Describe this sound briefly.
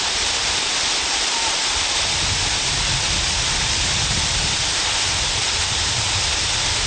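Loud, steady rush of a waterfall pouring onto rocks.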